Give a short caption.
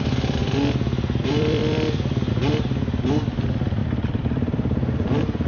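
GasGas MC 250 motocross bike engine running steadily at low revs.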